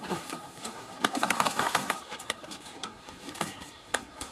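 Folding wire dog cage rattling and clanking as it is pushed and shoved into a car's cargo area: a dense metallic clatter about one and a half to two seconds in, then a few separate clanks near the end.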